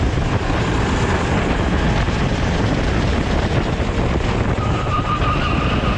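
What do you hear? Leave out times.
Sodi racing kart at speed, its engine running hard under a dense rush of wind and road noise, with the engine note faintly shifting up and down in pitch.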